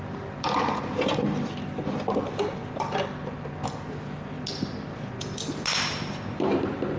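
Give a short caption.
Hard plastic parts of a toy pottery wheel being handled and fitted together.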